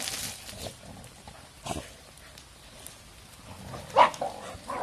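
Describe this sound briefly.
American Staffordshire terriers barking in short bursts while they chase a ball.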